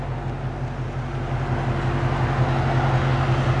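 A steady low mechanical hum, with a rush of noise that builds through the second half.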